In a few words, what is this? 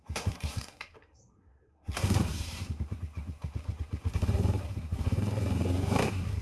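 motorcycle engine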